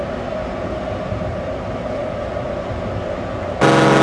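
A steady rumbling hum of the ship and wind on deck, then near the end a ship's horn starts suddenly with a loud, deep blast: the departure signal of a cruise ship leaving harbour.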